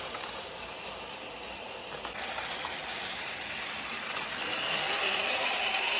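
Battery-powered toy train running on plastic track: the small motor whirring and the wheels rattling along the rails, a steady sound that grows louder with a higher whine about four and a half seconds in.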